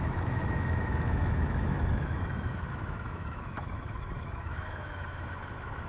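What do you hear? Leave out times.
Honda Varadero XL1000's V-twin engine running under way at town speed.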